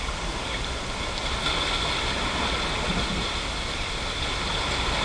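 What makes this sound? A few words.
wind and waves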